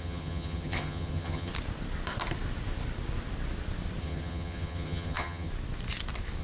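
Hard plastic trading-card holders clicking as they are handled and set down on a wooden table: about five short, sharp clicks, the loudest about five seconds in, over a steady low hiss.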